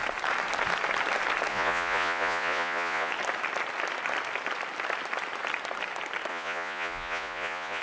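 An audience applauding: the clapping breaks out suddenly and goes on steadily.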